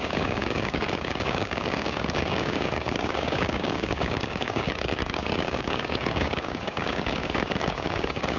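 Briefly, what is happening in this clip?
Heavy rain falling steadily, splashing on wet pavement and pattering on a clear plastic umbrella overhead. A dense, even hiss of drops with no let-up.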